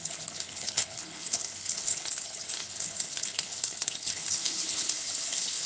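Marinated chicken pieces sizzling and crackling as they fry in melted butter in a hot nonstick pan, more pieces being laid in one by one.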